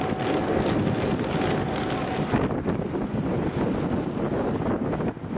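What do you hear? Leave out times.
Strong squall-line wind gusting past an open car door and buffeting the microphone in a steady rushing roar.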